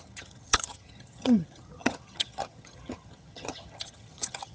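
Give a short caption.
Close-miked chewing of a mouthful of crunchy beef tripe salad, with many sharp, irregular crunches.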